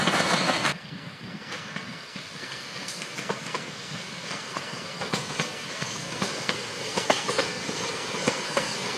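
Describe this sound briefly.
1877 Rogers K88 'Washington' steam locomotive working past with a rapid, even beat of exhaust chuffs and its wheels clattering on the rails.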